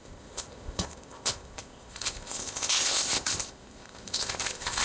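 A small cardboard product box being unsealed and opened by hand. There are a few light clicks and taps in the first two seconds, then two spells of scratchy scraping and rustling as the seal is cut with a blade and the lid is worked open.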